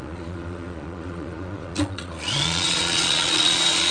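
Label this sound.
faucet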